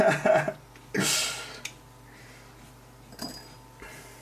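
A man's voice briefly, then a short loud rush of breathy noise, then a few faint clicks as a screwdriver and fingers handle the plastic and metal parts of an opened Pioneer CDJ-800 mk2.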